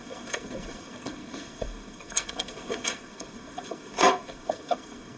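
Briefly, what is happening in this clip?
Pressed-steel toy fire truck body and chassis clicking and knocking against each other as they are handled and turned over.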